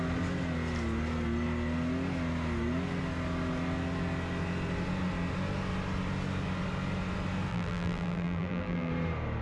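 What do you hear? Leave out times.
Can-Am Maverick X3 side-by-side's turbocharged three-cylinder engine, heard from the driver's seat, pulling along a dirt trail.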